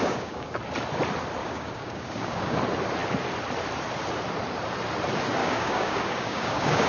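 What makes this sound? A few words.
ocean surf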